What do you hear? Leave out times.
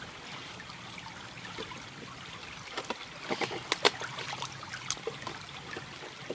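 Shallow rain-fed stream trickling steadily over concrete and rocks, with scattered splashes and knocks as a dog wades and works at a large waterlogged log.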